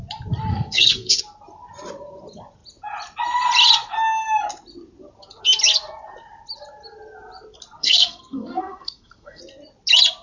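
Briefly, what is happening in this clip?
Birds chirping.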